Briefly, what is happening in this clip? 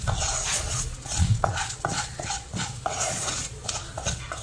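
A spatula stirring and scraping spice masala in hot oil in a non-stick kadai.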